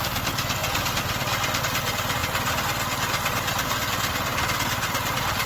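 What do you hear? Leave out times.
Rebuilt rice harvester's engine running steadily.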